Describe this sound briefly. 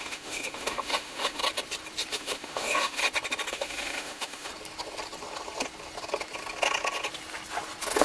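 Terry-cloth towel rubbing over the wooden handle of an 1860s Disston hand saw.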